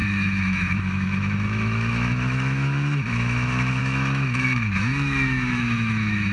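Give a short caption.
A 190cc pit bike's single-cylinder four-stroke engine, close to the mount, revving up and falling back again and again as the bike accelerates along straights and slows for corners. A few sudden sharp dips in pitch break up the rises.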